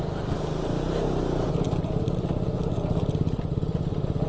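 Motorcycle engine running at a steady speed, with a fast, even pulse.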